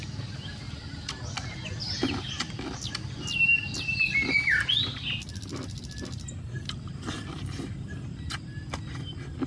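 Wild birds chirping in short, gliding calls, busiest in the first half, over a steady low hum, with scattered sharp clicks and taps throughout.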